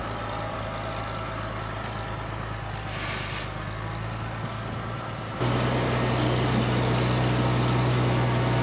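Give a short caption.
Tractor engine running steadily, the engine of the International Harvester 656 hydrostat working with its front loader.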